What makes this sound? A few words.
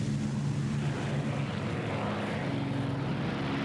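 aircraft engine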